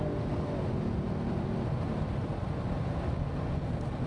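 Jaguar F-Type's supercharged 3.0-litre V6 under throttle, heard from inside the cabin. Its note drops in pitch about a second in and gives way to a steady low drone of engine and road noise.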